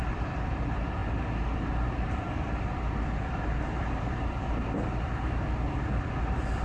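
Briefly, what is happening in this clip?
JR West 221 series electric train running along the track, heard from inside the front car as a steady rumble of wheels and running gear.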